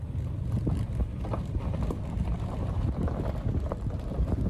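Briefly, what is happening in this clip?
A road vehicle travelling, heard from on board: a steady low rumble with frequent small knocks and rattles, typical of a rough dirt road.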